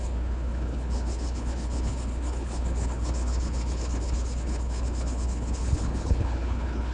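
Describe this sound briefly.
Ohuhu alcohol marker scratching across paper in long back-and-forth colouring strokes.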